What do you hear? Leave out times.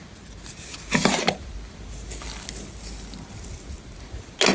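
Hands handling and squishing slime and small toppings and containers.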